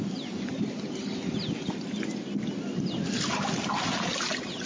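A cast net full of small fish being dunked and shaken in the water beside a wooden boat: water trickling and dripping, then louder splashing and sloshing from about three seconds in.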